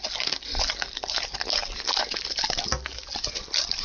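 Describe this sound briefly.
German Shepherd chewing and biting into a roasted meat joint, close to a clip-on microphone: an irregular stream of quick crunching bites and chews throughout.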